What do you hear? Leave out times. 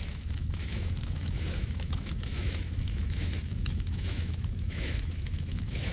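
Pile of dry autumn leaves burning, crackling with many small snaps over a low steady rumble.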